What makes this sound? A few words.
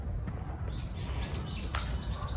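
bird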